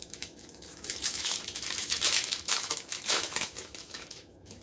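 Foil wrapper of a 2020 Donruss baseball card hobby pack crinkling as it is torn open by hand, crackling from about a second in to near the end.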